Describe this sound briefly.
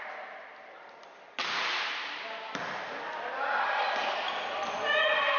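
Women's indoor volleyball in play: sharp ball strikes, with short high-pitched squeaks and players' calls on the court, echoing in a large hall.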